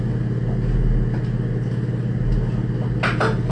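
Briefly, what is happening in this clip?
Steady low hum of room tone.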